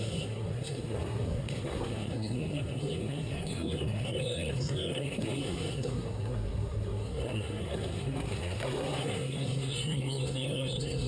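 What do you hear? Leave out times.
Birds calling and singing all through, many short chirps and warbles, over a steady low hum.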